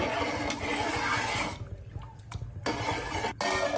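A metal spoon stirring water in a large aluminium pot, with swishing water and the spoon scraping and clinking against the pot for about two seconds. A few light knocks follow, then a metal lid clanks onto the pot near the end.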